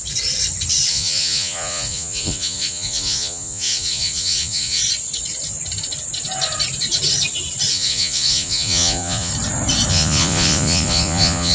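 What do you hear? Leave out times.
Insects buzzing steadily in a high pitch, with small birds chirping on and off and a few short call notes.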